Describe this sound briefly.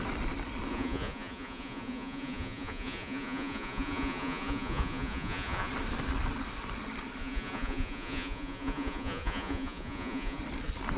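Mountain bike descending a dirt and gravel trail at speed: tyres rolling over loose dirt with a steady rush, and frequent clicks and rattles from the bike over bumps, with wind buffeting the camera microphone.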